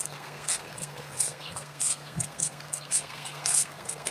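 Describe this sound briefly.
A knife chops dry, crumbled clay trimmings on a cutting board.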